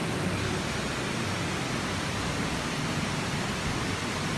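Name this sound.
waterfall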